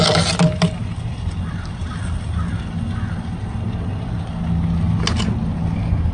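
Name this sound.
tongs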